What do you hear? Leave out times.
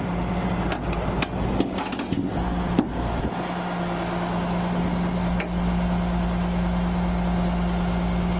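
Heavy rotator tow truck's diesel engine running steadily, a low even drone.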